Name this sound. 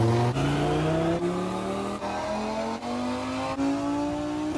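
car engine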